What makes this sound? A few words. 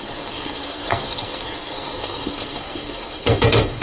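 frying pan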